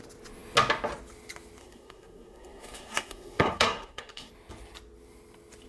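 Handling noise as a piece of foil tape is pulled off and a new piece laid on a cracked plastic bumper: two loud bursts of rustling and scraping, about half a second in and about three and a half seconds in, with a few small clicks between, over a faint steady hum.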